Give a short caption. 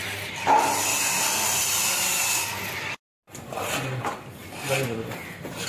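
An angle grinder working the steel of a stair railing.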